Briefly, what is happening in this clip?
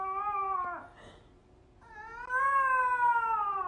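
A puppy howling.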